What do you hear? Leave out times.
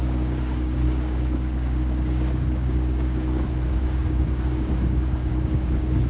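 A motorboat's engine running at a steady, even speed.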